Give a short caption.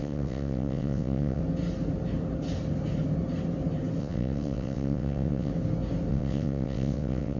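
Steady low background hum and rumble with a faint constant tone running through it, and a few faint ticks.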